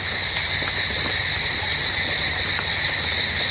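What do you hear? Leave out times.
A dense chorus of frogs calling at night, many calls blending into one steady, unbroken high-pitched drone.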